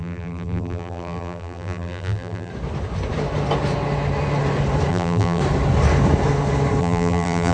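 Electric streetcar approaching and rolling past close by, growing louder from about three seconds in: a steady hum with clicking of its steel wheels on the rails.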